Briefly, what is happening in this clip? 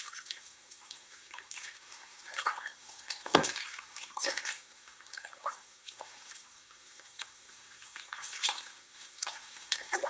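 Water splashing and dripping as a shirt is stirred and swished through a plastic tub of dye bath by gloved hands and a spoon: irregular small splashes and gurgling plops.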